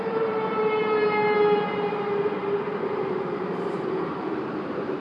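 Outdoor warning siren wailing across the city, swelling loudest about one and a half seconds in and then slowly falling in pitch as it winds down, over a steady background of city traffic noise.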